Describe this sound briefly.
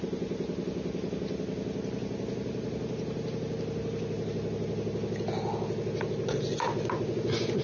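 Wooden blocks knocking against a tabletop and a foam cup.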